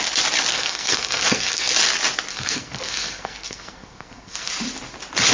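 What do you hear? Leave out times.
Packaging being torn open and crinkled by hand while a boxed drone is unpacked: irregular rustling, crackling and tearing of paper and plastic wrap in quick strokes.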